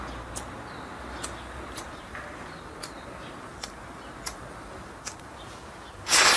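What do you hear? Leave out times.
Low background with a few faint ticks.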